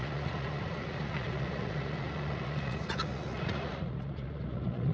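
Bus interior: a steady low engine hum with vehicle running noise, and a hiss that cuts off suddenly about four seconds in. A few light clicks come around three seconds in.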